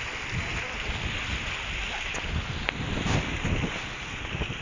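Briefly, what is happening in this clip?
Wind gusting on the microphone in uneven rumbling buffets over the steady wash of sea waves.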